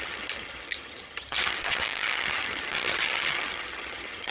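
Aerial firework shells bursting one after another: sharp bangs, the loudest pair about one and a half to two seconds in and another pair around three seconds, each trailing off in a long echo.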